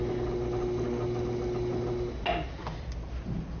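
Electric pottery wheel's motor humming steadily as the wheel turns. The hum drops away a little past halfway, followed by a single sharp knock.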